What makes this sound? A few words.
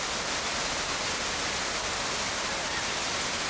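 background noise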